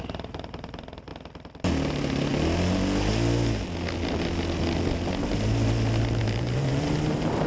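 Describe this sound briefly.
YS 115 FZ-S supercharged single-cylinder four-stroke model aircraft engine, first spun with an electric starter.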